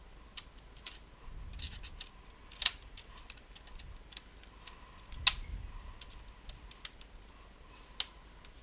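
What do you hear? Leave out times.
Scattered clicks and light knocks of plastic ThinkPad T61 laptop parts being handled and fitted together.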